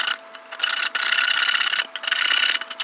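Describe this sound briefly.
White plastic drain pipes and slip-joint fittings being handled under a sink: rubbing, scraping and clicking as the pieces are worked apart and pushed together.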